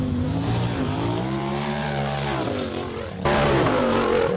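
Tube-chassis UTV race car's engine revving hard as it accelerates, the pitch wavering up and down and climbing in the middle. About three and a half seconds in it turns abruptly louder and higher as the car launches off the jump.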